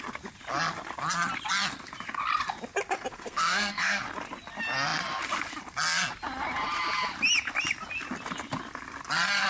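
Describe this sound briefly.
Domestic goose honking again and again in loud, harsh calls, one after another: an agitated goose, unhappy with the ducks and chickens around it.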